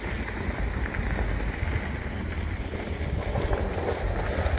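Wind buffeting the microphone: an uneven low rumble in gusts over a steady hiss.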